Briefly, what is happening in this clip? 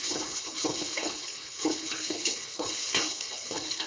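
Grated coconut, chickpeas and dried red chillies sizzling in oil in a steel pan while being stirred, with frequent short scraping clicks over a steady sizzle.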